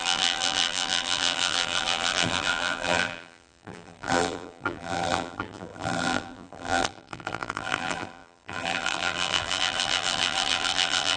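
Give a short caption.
A file or rasp worked back and forth over a longbow's tenon, flattening its back side.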